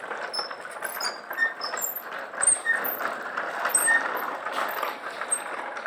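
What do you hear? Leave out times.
Hard wheels of a wooden ride-on toy tractor and its two towed wooden trailers rolling over rough concrete: a steady grinding rumble full of small rattles and clicks, with a thin squeal from the wheels.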